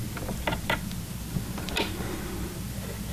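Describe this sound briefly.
Small screwdriver turning and seating the needle-plate screws on a Singer Heavy Duty sewing machine: scattered light clicks and ticks.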